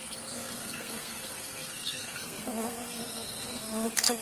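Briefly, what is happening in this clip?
Steady high-pitched drone of insects in a forest clearing.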